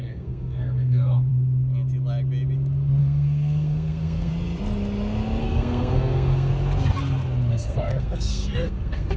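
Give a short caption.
BMW 335i's twin-turbo N54 inline-six with upgraded 19T turbos, heard from inside the cabin while driving, mostly running at low revs.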